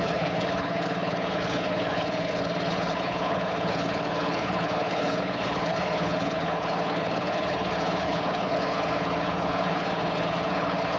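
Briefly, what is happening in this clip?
Kioti CK2610 compact tractor's diesel engine running at a steady speed.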